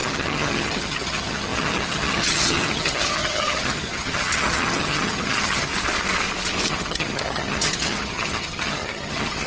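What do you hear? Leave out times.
Mountain bike ridden fast down a wet dirt trail: a constant rush of wind on the action camera's microphone over tyres hissing and crunching through wet dirt and gravel, with frequent rattles and knocks from the bike over bumps.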